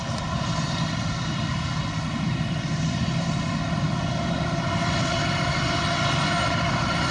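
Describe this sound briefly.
Diesel engines of a John Deere tractor and a combine harvester running together in a steady drone while the combine unloads grain on the go into the tractor's grain cart.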